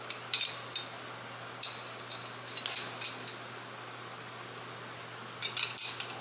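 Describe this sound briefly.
Two metal pieces of a Hanayama Seahorse cast puzzle clicking and clinking against each other as they are handled and fitted back together. The light metallic taps come in irregular clusters.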